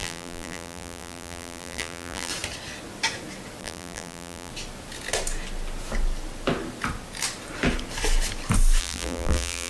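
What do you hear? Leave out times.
Scissors making short, faint snips through cardstock as small flaps are miter-cut.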